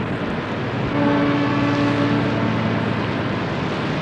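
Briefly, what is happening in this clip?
Steady rumble and rush of a ship under way at sea, with a low hum throughout.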